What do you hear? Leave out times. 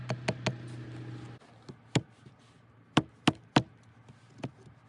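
Fiskars hatchet blade striking and shaving a branch against a chopping block to point a tent stake.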